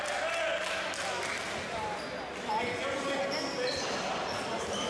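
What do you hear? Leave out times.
A basketball bouncing on a hardwood gym floor during play, the strikes echoing around a large hall, with voices of players and spectators running through.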